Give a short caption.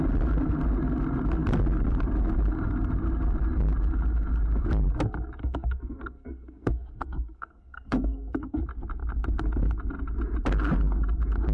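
Wind buffeting the microphone of a camera riding on a moving bicycle: a loud steady rumble with scattered rattles and knocks from bumps.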